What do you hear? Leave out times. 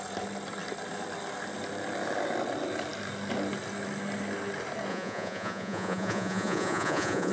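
OO-gauge model train running past close by, its wheels and motor making a loud continuous rattle on the track.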